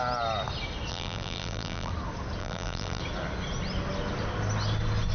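A drawn-out voice tone, slightly falling, lasts just under a second at the start. After it, small birds chirp faintly, in short high chirps scattered throughout. A low steady hum comes in near the end.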